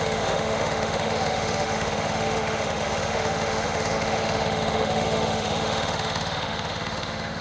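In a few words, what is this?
engine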